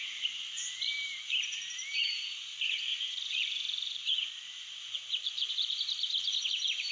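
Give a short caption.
Many birds chirping and warbling in a dense chorus of short calls, likely a nature ambience track.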